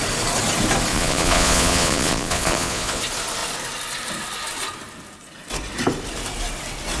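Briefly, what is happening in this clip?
A shower of burning sparks fizzing and crackling as a dense hiss.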